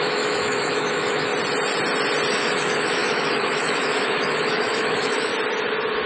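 Auger powder filling machine running with a steady mechanical hum over a constant whirring noise.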